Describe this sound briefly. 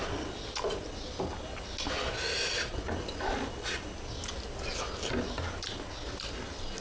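Close-miked chewing of rice and fish curry eaten by hand, with many sharp wet mouth clicks and smacks.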